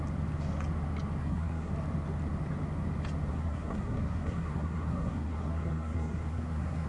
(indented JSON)
{
  "title": "lemmer, vuurtorenweg: parkplatz - the city, the country & me: parking area vis-à-vis of a concrete factory",
  "date": "2011-06-20 19:33:00",
  "description": "noise of the concrete factory, carillon, lapping waves, birds\nthe city, the country & me: june 20, 2011",
  "latitude": "52.84",
  "longitude": "5.71",
  "altitude": "4",
  "timezone": "Europe/Amsterdam"
}